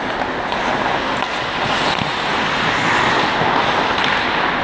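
Ice hockey play on a rink: a steady hiss of skates on ice and arena noise, with a few sharp clacks of sticks and puck.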